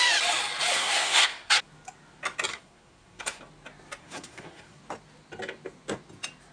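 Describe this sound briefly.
Hand work on a bench grinder's grinding wheel and metal guard.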